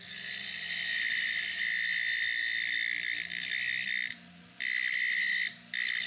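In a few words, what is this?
rotary tool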